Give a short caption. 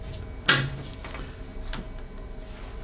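Plastic housing of a hair dryer being handled and pried apart, giving a few sharp clicks of plastic.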